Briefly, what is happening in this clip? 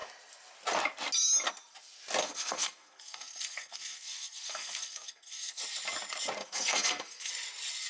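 Hand wire brush scrubbing oil burner parts, in irregular scratchy strokes, with metal parts clinking and clanking in a tray.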